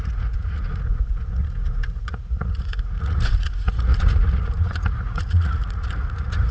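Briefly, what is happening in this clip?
Muffled low rumble with scattered knocks and clicks, heard through a GoPro's sealed underwater housing as it is moved above and under meltwater in cryoconite holes.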